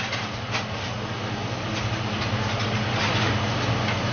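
A steady low machine hum, with a few faint light clicks over it.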